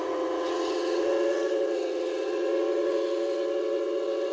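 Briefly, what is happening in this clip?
Narrow-gauge steam locomotive's chime whistle blowing one long, steady chord.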